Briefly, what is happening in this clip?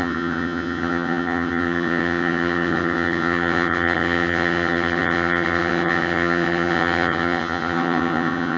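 Lexmoto Milano scooter's engine running at road speed, heard from the scooter itself, its pitch dropping and climbing a few times as the throttle is eased and opened, over steady wind and road noise.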